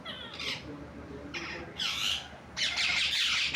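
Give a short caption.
Parakeets screeching in repeated bouts of rapid, shrill calls with short pauses between them.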